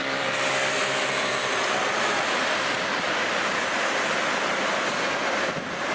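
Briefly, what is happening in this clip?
Steady rolling noise of passing vehicles.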